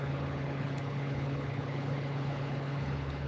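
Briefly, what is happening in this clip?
Steady hum of running machinery: an unchanging low drone over an even hiss, with a few faint light clicks.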